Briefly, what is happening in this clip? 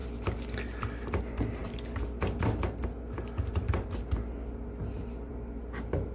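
Gloved hands rubbing salt into the raw skin of a spatchcocked Cornish hen on a ceramic plate.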